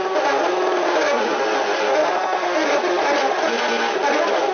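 MakerBot Cupcake CNC 3D printer's stepper motors whining while it prints, the pitch jumping up and down in steps as the build platform and print head change direction and speed.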